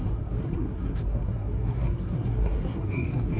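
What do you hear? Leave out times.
Steady low rumble of a car driving, heard from inside the cabin: engine and tyre-on-road noise.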